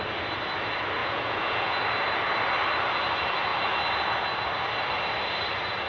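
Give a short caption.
Boeing 747 jet engines running at taxi power: a steady roar with a constant high whine.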